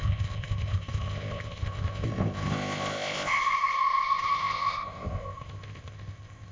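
A small sports car's engine running and revving up with a rising pitch, then a high steady squeal for about a second and a half, then the engine note falling away as the car pulls off. The sound cuts off suddenly near the end.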